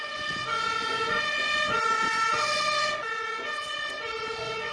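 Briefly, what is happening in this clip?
Fire engine's two-tone siren sounding, alternating steadily between a high and a low note as the Magirus aerial-ladder truck drives past.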